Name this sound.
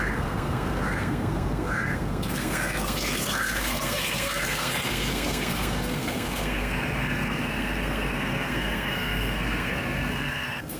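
water, cookware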